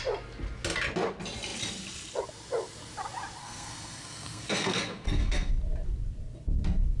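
Dishes and cutlery clinking and knocking as they are handled at a kitchen sink, in a handful of separate sharp knocks. A low rumble sets in from about five and a half seconds in.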